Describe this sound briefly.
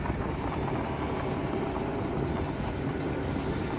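A farm vehicle's engine running as it drives across the paddock, with rough rumbling and wind noise throughout.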